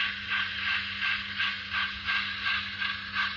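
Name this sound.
model locomotive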